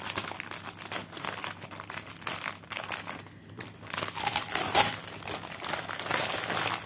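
Clear plastic packaging film crinkling and crackling as it is handled and crumpled, with a brief lull a little past halfway.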